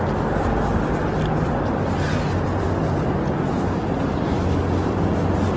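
Steady outdoor street ambience: an even low rumble and hum with no distinct events.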